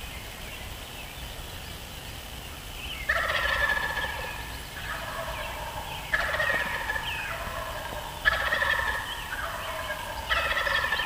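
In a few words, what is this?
wild turkey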